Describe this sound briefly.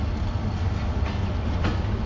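Passenger train hauled by an EP1M electric locomotive pulling into the station: a steady low rumble.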